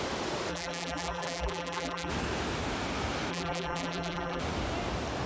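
Steady wash of surf breaking on a sandy Gulf beach, an even rushing noise with no distinct events.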